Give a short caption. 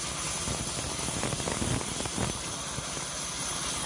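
Home-built bandsaw mill running steadily while sawing hard jowar (johar) timber as a slab is pushed through the blade.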